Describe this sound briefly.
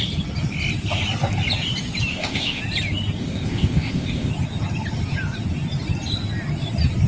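Birds chirping and calling here and there, short scattered chirps over a steady low rumble.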